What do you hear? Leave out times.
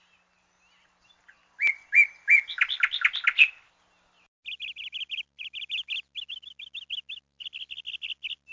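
Bird calling: runs of rapid, high chirping notes, broken by short pauses.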